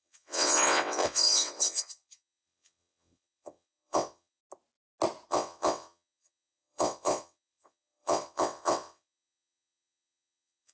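Light hammer taps of a round steel hammer head on a stainless steel Tag Heuer Kirium bracelet clasp cover: nine sharp taps in short groups of two or three, straightening the clasp that had been squeezed out of shape. Before the taps, about a second and a half of clinking and rustling as the metal part is handled.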